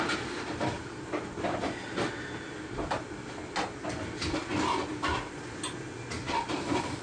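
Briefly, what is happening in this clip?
Cooking clatter: a utensil knocking and scraping against a frying pan of perogies, with irregular clicks and knocks.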